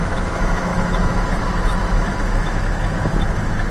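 Steady low hum of a car's interior picked up by a dash camera, with a faint, regular high tick a little more than once a second.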